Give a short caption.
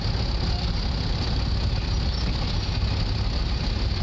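International gasoline engine of an antique Ingram road roller built by Acme Iron Works, idling steadily with a low, even rumble.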